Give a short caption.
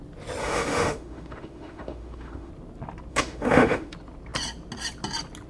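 Mukbang eating sounds: a spoon and chopsticks clinking and scraping on a metal tray, between several short, sharp breaths in through the mouth against the heat of the spicy noodles.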